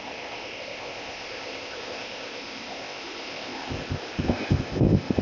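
A steady low electrical hum in the room. From about four seconds in it is joined by louder, low, muffled voice sounds.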